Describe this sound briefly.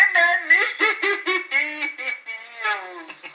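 A high-pitched voice, speaking and laughing in sounds the recogniser could not turn into words.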